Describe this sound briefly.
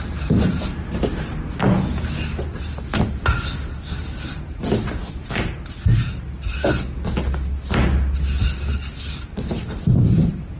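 Dough being rolled out and worked by hand: a wooden rolling pin knocking and rolling on a wooden board, giving irregular soft knocks and thuds.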